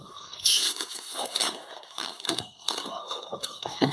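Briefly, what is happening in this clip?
Clear plastic shrink wrap being slit with scissors and peeled off a cardboard phone box.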